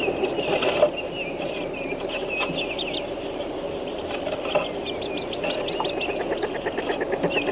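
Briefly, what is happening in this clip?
Hooded merganser ducklings peeping continuously inside a wooden nest box.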